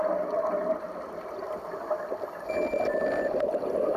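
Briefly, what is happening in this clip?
Underwater sound from a scuba dive: a steady hum.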